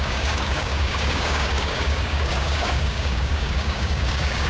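Wind blowing on the microphone as a steady low rumble, over a continuous hiss of seawater washing around the breakwater and sluice gate.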